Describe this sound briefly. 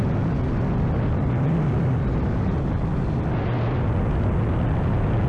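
CFMoto Papio's small single-cylinder engine running.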